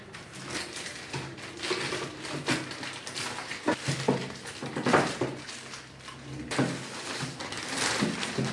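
Clear plastic packaging wrap crinkling and rustling irregularly as it is handled and pulled off a plastic chair seat.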